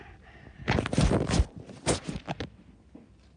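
Loud rustling and knocking handling noise, from the vest and the phone being moved, lasting about two seconds from about half a second in.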